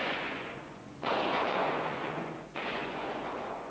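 Gunfire: three loud bursts about a second and a half apart, each starting suddenly and dying away.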